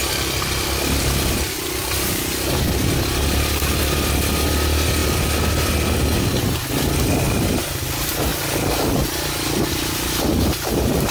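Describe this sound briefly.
Honda Fat Cat TR200's small single-cylinder four-stroke engine running while the bike is ridden.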